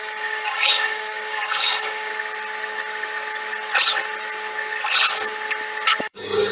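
Industrial sewing machine stitching a seam in short runs: a steady faint motor hum with five brief bursts of sewing, and a sharp click near the end.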